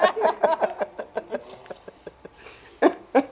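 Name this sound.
laughter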